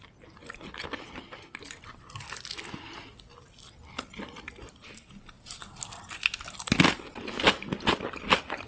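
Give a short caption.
Close-miked ASMR eating.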